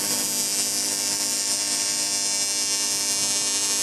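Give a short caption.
AC TIG welding arc on aluminium exhaust tubing, a loud steady buzz.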